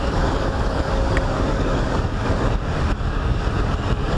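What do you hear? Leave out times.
Loud, steady rush of wind on the microphone with the road and engine noise of a vehicle travelling at speed underneath.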